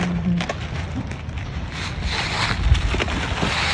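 Plastic wrap and a plastic bag crinkling and rustling in irregular bursts as a wrapped foam food container is unwrapped, over a steady low rumble.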